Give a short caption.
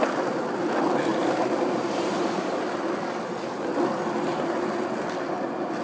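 Skateboard wheels rolling over asphalt in a steady rumble, with a few faint clicks over cracks in the road.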